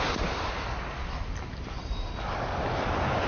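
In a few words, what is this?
surf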